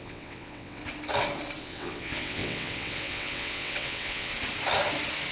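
Automatic round-bottle labeling machine with its conveyor and bottle collecting turntable running: a steady motor hum with a hiss that grows louder partway through, and two sharp knocks, one about a second in and one near the end.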